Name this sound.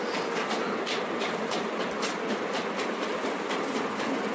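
background noise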